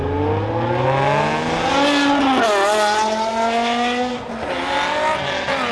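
A car engine accelerating hard, its revs climbing steadily, dropping sharply at a gear change about two seconds in, then climbing again.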